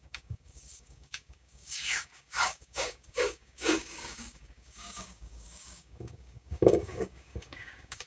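Washi tape being pulled off its roll in a quick run of short peels, each one falling in pitch, starting about one and a half seconds in; then paper rustling and a few taps as the strip is pressed onto a planner page.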